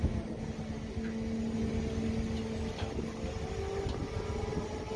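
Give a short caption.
Fishing vessel's machinery running.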